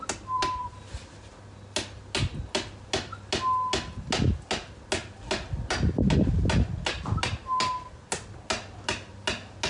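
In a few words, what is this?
hammering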